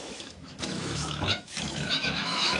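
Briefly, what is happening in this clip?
Hand-milking a cow.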